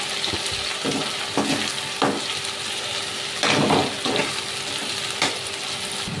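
Okra sizzling in oil in a metal kadai while a spatula stirs in chilli powder and salt. The steady sizzle is broken by a few sharp scrapes and knocks of the spatula against the pan.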